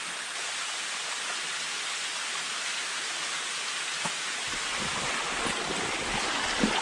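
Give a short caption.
Steady rush of water from a small cascade running down rock.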